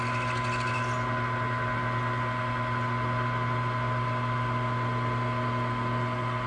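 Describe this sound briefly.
Small milling machine's motor and spindle running steadily while an 11/64-inch drill bit enlarges a rivet hole in a carrier bearing retainer.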